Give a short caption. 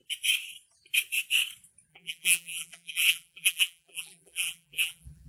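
Raw potato being peeled with a hand vegetable peeler.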